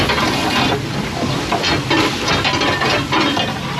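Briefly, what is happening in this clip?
A steel rake scraping and rattling broken ash and clinker out of a steam locomotive's ash pan onto the ground, in irregular scrapes and clicks, over a steady low hum.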